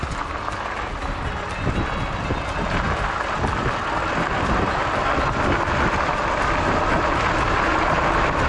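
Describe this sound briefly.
Wind rushing over the microphone and wide knobby fat tyres rumbling on a gravel dirt road as an electric fat-tire bike rides at speed.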